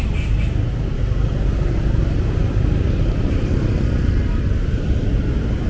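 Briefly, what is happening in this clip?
Steady low rumble of a motorbike ride through city street traffic: engine, road and wind noise, with the motorbikes and cars around it.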